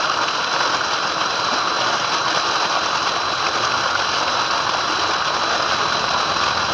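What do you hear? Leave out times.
Tubewell water gushing steadily from an outlet pipe and pouring into a concrete tank, a constant rushing splash with a thin, steady high whine alongside it.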